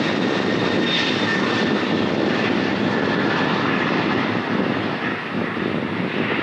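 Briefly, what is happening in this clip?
Boeing 737-800's CFM56 jet engines at takeoff thrust: a steady, loud roar with a faint whine that slides a little lower in pitch as the jet lifts off and passes.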